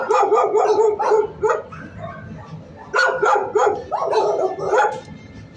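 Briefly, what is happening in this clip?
Dogs barking in a shelter kennel: rapid volleys of loud barks with a few brief lulls.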